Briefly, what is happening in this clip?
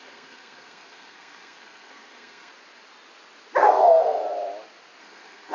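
Coonhound baying.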